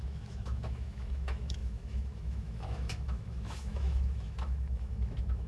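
Steady low rumble inside a moving cable-car gondola cabin, with scattered sharp clicks and knocks at uneven intervals.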